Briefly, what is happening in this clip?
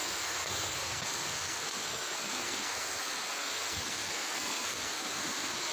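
Steady rush of river rapids flowing over boulders, with a few short high ticks scattered through it.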